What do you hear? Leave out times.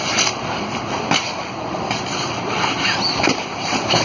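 Foam-padded practice spears knocking and clacking against each other in irregular strikes during sparring.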